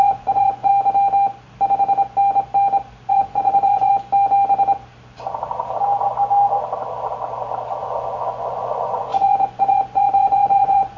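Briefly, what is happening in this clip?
Morse code from a Yaesu FT-1000MP transceiver calling CQ on the 40 m band: a steady, fairly high tone keyed fast in dots and dashes.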